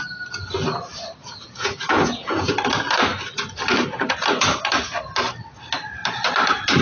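Irregular small clicks, taps and rattles of plastic connectors, cables and metal being handled inside a desktop PC case while the CPU power cable is fitted to the motherboard. The clicks are sparse at first and come thicker and louder from about one and a half seconds in.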